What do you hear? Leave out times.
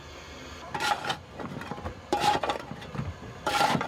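Steel coal shovel scraping and clanking against coal and the steel footplate as a fireman fires a steam locomotive.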